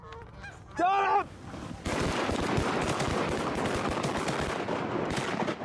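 Canada geese honking: a few faint calls, then one loud, close honk about a second in, then from about two seconds a dense, loud clamor of many geese calling at once as the flock comes low over the decoys.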